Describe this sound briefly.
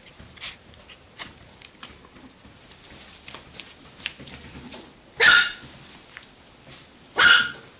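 Chihuahua puppy barking.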